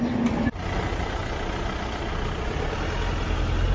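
City street ambience: a steady low rumble of vehicle traffic. It changes abruptly just under a second in, where a steady hum cuts off, and the rumble grows a little toward the end.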